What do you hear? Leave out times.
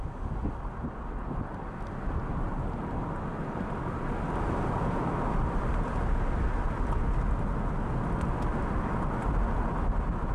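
Steady noise of a car driving: road and engine rumble with wind.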